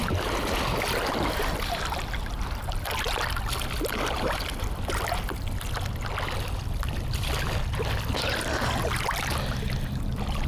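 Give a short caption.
Lake water lapping and sloshing right at a camera held at the surface, over a steady low rumble.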